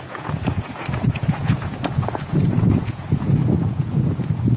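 Hoofbeats of a ridden horse on a sand arena surface: a steady run of dull thuds with occasional sharper clicks.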